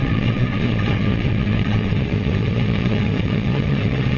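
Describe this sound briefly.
Bomber-class dirt-track race car's engine heard from inside the cockpit, running hard at a steady pitch.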